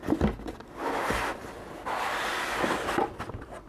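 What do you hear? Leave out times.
Cardboard packaging being handled.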